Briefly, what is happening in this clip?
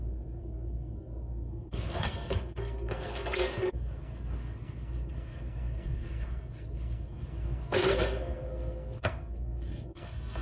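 Close-up chewing, biting and tearing of a slice of crusty gluten-free rice bread, over a faint steady low hum. A few louder bites and tears are spread through.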